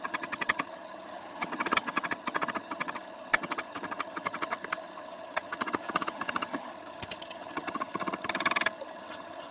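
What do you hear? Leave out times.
Kitchen knife chopping carrot slices into thin strips on a plastic cutting board, in quick runs of sharp taps with short pauses between them.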